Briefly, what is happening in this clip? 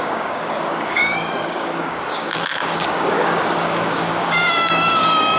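A cat meowing.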